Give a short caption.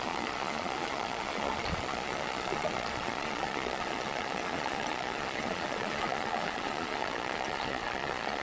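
Shallow rocky stream running over stones, a steady rush of water.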